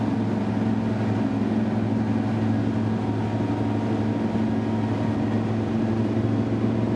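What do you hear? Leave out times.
Class 55 Deltic's twin Napier Deltic two-stroke diesel engines working at full power, heard from onboard as a loud steady engine drone.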